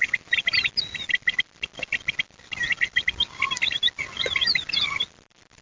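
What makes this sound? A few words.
bird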